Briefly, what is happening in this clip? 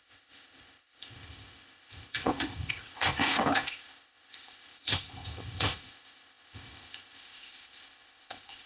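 Plastic clicks, knocks and scraping from a flat-screen monitor's casing and parts being handled as it is taken apart.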